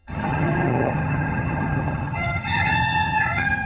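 A rooster crows: one long held crow that begins about two and a half seconds in and steps down slightly in pitch near the end, after a short faint call near the start.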